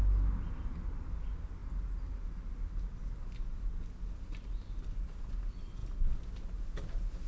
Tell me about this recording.
I was investigating my commute to work and realised that parking at Barton and walking in to Brookes through the quiet backstreets and alleyways was necessary for the clarity and calm I like to bring to my teaching. This is the sound of turning into Cuckoo Lane, a lovely narrow passageway, used by cyclists and pedestrians and with walls high enough to block many traffic sounds. Accidental wildernesses at the end of people's gardens, abutting the alley way, provide residencies for birds of all kinds. All suburban kinds, anyways.